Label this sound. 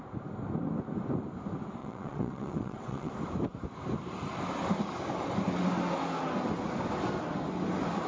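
train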